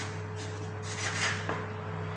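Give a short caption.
Kitchen handling on a wooden cutting board: a knife cutting a lemon in half and objects being set down, heard as scattered sharp knocks and taps.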